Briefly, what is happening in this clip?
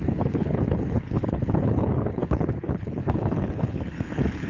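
Heavy wind buffeting the microphone over the steady rumble of a moving vehicle.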